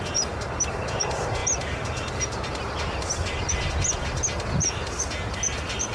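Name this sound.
bird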